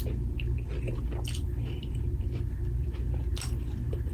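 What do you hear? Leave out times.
A person chewing and crunching through a carne asada taco close to the microphone, with scattered crunches, clicks and rustles over a steady low room hum.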